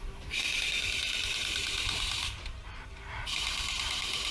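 Pneumatic air tool run twice in bursts of about two seconds, each a rapid, even rattle.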